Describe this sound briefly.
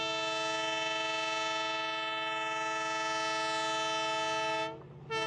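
WDP-4D diesel locomotive approaching with its engine running.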